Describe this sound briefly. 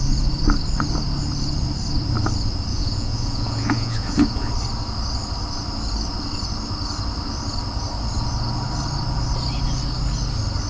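Crickets and other insects chirping in a steady high chorus, with rapid even pulses.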